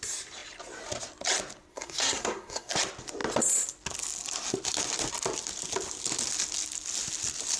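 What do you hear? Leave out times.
Plastic shrink wrap being torn and peeled off a sealed cardboard trading-card box, crinkling and crackling irregularly throughout.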